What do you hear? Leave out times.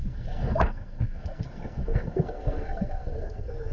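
Underwater sound picked up by a diving camera.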